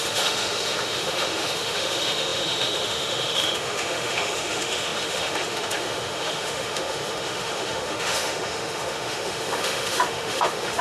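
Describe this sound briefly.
Thin slices of soy-and-pineapple-marinated beef frying in oil in a pan.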